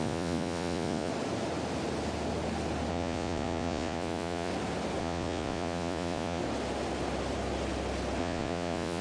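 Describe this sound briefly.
Steady rush of churning wake water and air streaming past a high-speed ferry running at speed, over the drone of its Caterpillar 3412E V12 diesel engines.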